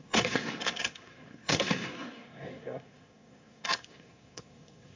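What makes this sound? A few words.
shotgun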